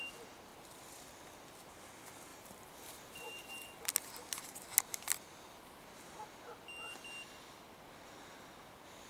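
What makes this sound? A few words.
dog beeper collar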